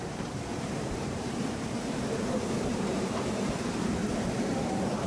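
Steady rushing of a partly frozen waterfall, its water still running beneath the ice, growing a little louder about one and a half seconds in.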